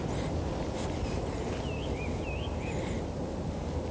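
Birds calling: a few short high chirps and, in the middle, some wavering whistled notes, over a steady low outdoor rumble.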